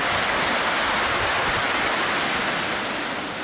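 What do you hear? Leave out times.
Heavy storm surf raised by a distant hurricane's swell.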